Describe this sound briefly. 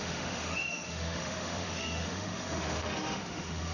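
Hyundai ROBEX 290LC-9 excavator's diesel engine running steadily under working load. About a dozen separate crashes and crunches of brick and concrete come as the arm pulls down masonry.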